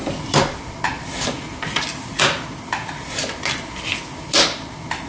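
Tarot cards being dealt and laid down on a table one after another: a series of short, sharp card snaps and taps, the three loudest about half a second in, near the middle and about four and a half seconds in.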